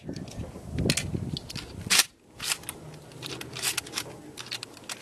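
A shotgun fires a sharp shot about two seconds in, among many small clicks and clacks of shells being handled and loaded into the gun. Another sharp crack comes near the end.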